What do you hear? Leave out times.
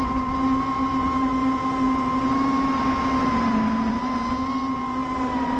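ImmersionRC Vortex FPV racing quadcopter's brushless motors and propellers whining steadily, heard from the onboard camera with wind rush.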